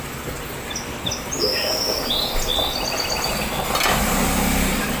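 Birds chirping, short high whistled calls, then a single sharp metallic clink of the glass pot lid about four seconds in as the pot is uncovered, followed by a steady low hum.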